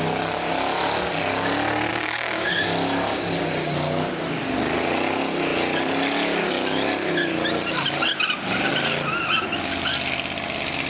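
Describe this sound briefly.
Chevrolet Camaro race car doing burnouts and donuts: the engine revs hard, its pitch rising and falling, over the hiss of spinning tyres.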